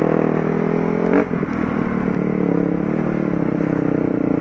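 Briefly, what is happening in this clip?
Enduro motorcycle engine running under way on a rough dirt trail, its pitch rising and falling with the throttle, with scattered knocks and clatter from the bike over the ground.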